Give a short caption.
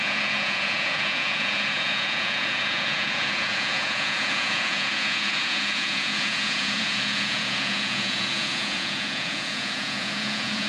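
Boeing 787 Dreamliner's twin turbofan engines running at taxi power as the airliner moves along the runway: a steady jet rumble with a high whine held on one pitch.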